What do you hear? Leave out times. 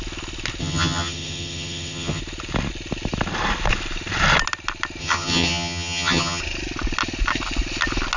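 Kawasaki dirt bike engine idling steadily, with a few sharp knocks and clicks.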